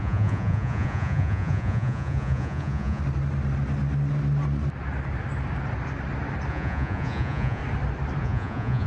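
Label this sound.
traffic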